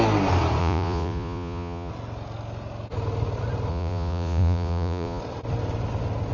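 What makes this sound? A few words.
quad bike engine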